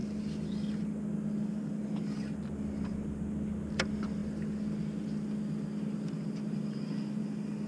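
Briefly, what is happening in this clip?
Steady low engine hum holding one unchanging pitch.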